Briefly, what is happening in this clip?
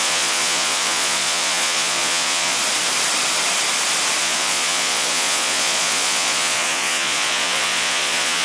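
Steady rushing of a tall waterfall, the falling water and its splash filling the sound with an even, unbroken hiss.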